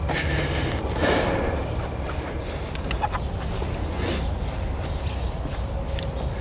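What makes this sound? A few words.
breathing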